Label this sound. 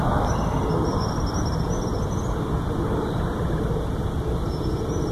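animal call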